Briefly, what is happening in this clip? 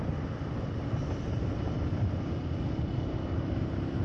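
Steady rumble of wind and road noise from a moving motorcycle, with its engine running underneath.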